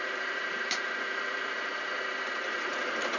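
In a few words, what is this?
milling machine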